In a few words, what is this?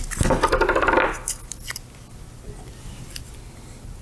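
tape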